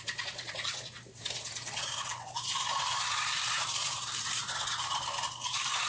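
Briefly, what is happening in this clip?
Teeth being brushed with a toothbrush.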